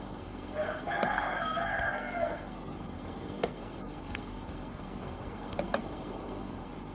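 A single drawn-out call, about a second and a half long, then a few sharp clicks of a computer mouse.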